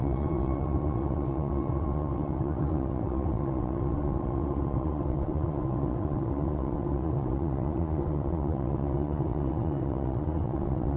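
Cabin noise of a Boeing 737 MAX 8 climbing out after takeoff, heard from a window seat beside the wing: its CFM LEAP-1B turbofan running at climb power with rushing air, a steady, unbroken drone with a low hum.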